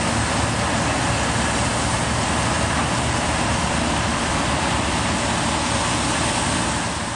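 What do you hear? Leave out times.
Combine harvester working close by as it cuts wheat: a steady, dense mechanical din of engine, header and threshing.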